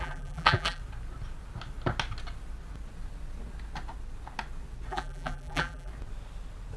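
Light clicks and knocks of Meccano parts being handled and set down on a tabletop as a motor unit is placed beside the model and a rubber drive belt fitted: a scattering of sharp clicks over a low steady hum.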